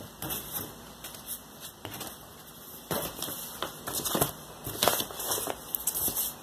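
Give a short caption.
Paper and card rustling and sliding as a printed insert and a paper inner sleeve are handled and lifted from a vinyl box set.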